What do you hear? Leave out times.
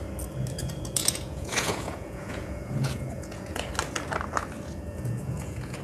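Large tailor's scissors snipping through folded paper in short, scattered cuts, with the paper rustling and crinkling as it is turned and handled. A faint steady hum runs underneath.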